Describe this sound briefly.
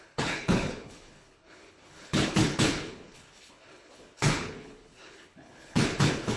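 Boxing gloves punching a Title 3-in-1 wall-mount heavy bag.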